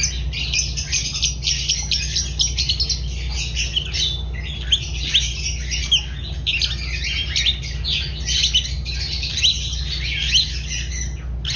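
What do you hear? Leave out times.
Fischer's lovebirds chattering nonstop: a dense stream of rapid, high-pitched chirps and squawks.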